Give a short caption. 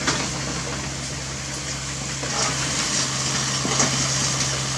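CAT 307E2 mini excavator's diesel engine running steadily under digging load, with scattered clanks and scrapes as the machine works soil.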